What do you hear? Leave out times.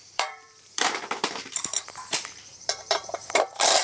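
Screwdriver backing screws out of the aluminium base of an electric hot plate, in irregular bursts of grinding and scraping with sharp metal clinks.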